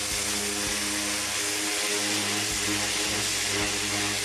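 Greenworks 1700 psi electric pressure washer running: a steady motor and pump hum under the loud hiss of the water jet spraying the trailer's sheet-metal side and the ground.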